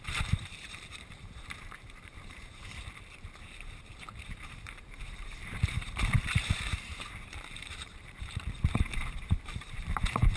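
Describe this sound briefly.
Mountain bike riding over loose rocks and gravel: tyres crunching and the bike rattling and knocking continuously as it bounces down the rough track.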